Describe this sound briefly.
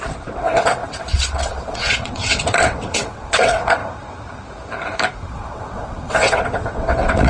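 Plastic balls rolling and rattling around the tracks of a three-tier ball-track cat toy as a kitten bats at it, with irregular light clicks and knocks.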